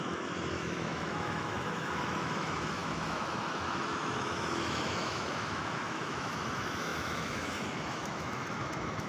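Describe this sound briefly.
Steady road traffic noise from passing cars and motorcycles.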